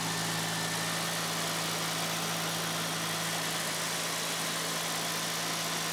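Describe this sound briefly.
1950 Farmall Cub tractor's small four-cylinder flathead engine idling steadily.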